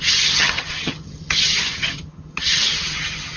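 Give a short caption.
Plastic scraper swept again and again over the paper liner of a diamond painting canvas to flatten it.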